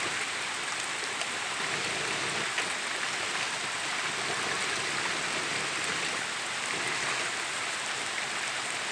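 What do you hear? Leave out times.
Shallow rocky creek running steadily over stones, with a few sharp clicks now and then.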